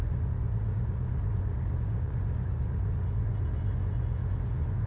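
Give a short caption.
Fishing boat's engine running steadily under way, heard on board.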